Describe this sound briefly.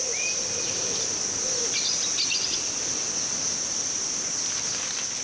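Forest ambience.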